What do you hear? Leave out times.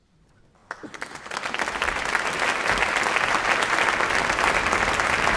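Concert audience applauding.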